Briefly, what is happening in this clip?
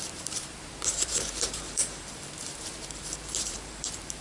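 Fingertips pressing and rubbing on paper card stock, pressing a freshly glued piece down: a run of faint, short scratchy rustles and clicks.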